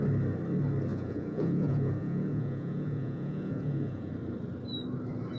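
Motorcycle engine running in slow traffic, its note rising and falling with the throttle, under wind rumble on the microphone. A brief high whistling tone comes twice near the end.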